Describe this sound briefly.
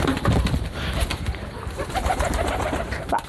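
Domestic pigeons' wings flapping and fluttering as they land on and lift off a person's hands and shoulders.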